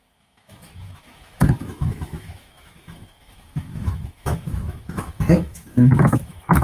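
Typing on a computer keyboard: irregular key clicks and knocks starting a little under a second in, with a sharper knock about one and a half seconds in.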